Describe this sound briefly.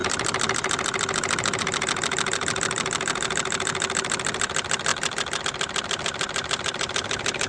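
Large Stirling engine running on concentrated sunlight from a Fresnel lens, its moving parts ticking in a rapid, even rhythm.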